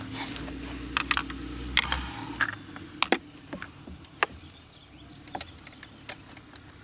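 Irregular sharp clicks and light knocks from a hand ratchet and a metal hose clamp being worked on a silicone intake hose, over a steady low hum that eases off after about two seconds.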